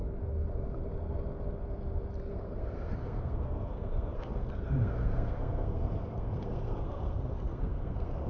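Riding noise from an ONYX RCR electric moped cruising: a steady rush of wind and road noise, with a faint steady hum that fades out near the end.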